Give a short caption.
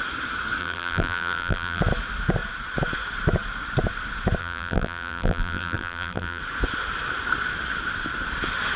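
Water rushing through an enclosed fibreglass water-slide tube as a rider slides down it, a steady hiss of flowing water.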